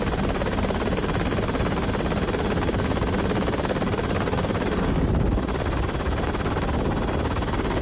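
Helicopter in flight, heard from on board: a loud, steady rush of rotor and engine noise that swells briefly about four and a half seconds in.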